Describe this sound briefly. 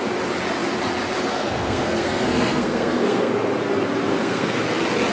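Bandolero race cars running laps at a distance: a steady, even noise with a faint engine hum underneath.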